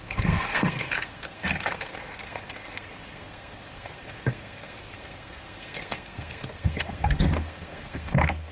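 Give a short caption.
Chipmunk moving about right by the microphone inside a wooden feeder house: irregular bumps, knocks and scrabbling rustles, coming in bunches.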